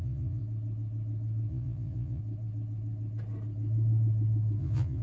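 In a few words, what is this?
truck exhaust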